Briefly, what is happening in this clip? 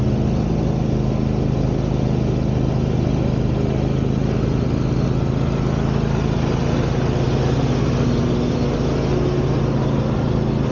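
A commercial lawn mower's engine running steadily while it cuts grass, an even, unchanging hum.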